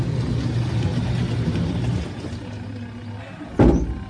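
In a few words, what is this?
washing machine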